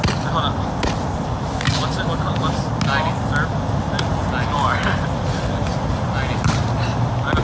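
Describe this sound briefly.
Volleyball being played on sand: a string of sharp slaps as hands and forearms strike the ball, through several rallies.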